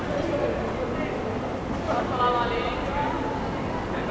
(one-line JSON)
{"title": "Ascolto il tuo cuore, città. I listen to your heart, city. Several chapters **SCROLL DOWN FOR ALL RECORDINGS** - Terrace May 5th afternoon in the time of COVID19 Soundscape", "date": "2020-05-05 14:10:00", "description": "\"Terrace May 5th afternoon in the time of COVID19\" Soundscape\nChapter LXVII of Ascolto il tuo cuore, città. I listen to your heart, city\nTuesday May5th 2020. Fixed position on an internal terrace at San Salvario district Turin, fifty six days (but second day of Phase 2) of emergency disposition due to the epidemic of COVID19\nStart at 2:10 p.m. end at 2:57 p.m. duration of recording 47'17''", "latitude": "45.06", "longitude": "7.69", "altitude": "245", "timezone": "Europe/Rome"}